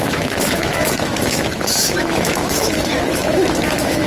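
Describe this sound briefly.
Many schoolchildren walking and running across a paved courtyard: a steady patter of footsteps mixed with overlapping, indistinct children's chatter.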